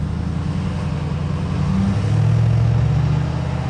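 Car engine running as the vehicle drives, with road noise; it gets a little louder past the halfway point.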